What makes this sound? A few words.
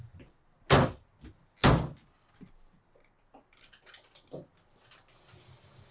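cabinet door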